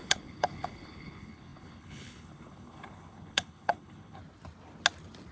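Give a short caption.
Buttons on an electric heating mat's hand controller being pressed by a toddler.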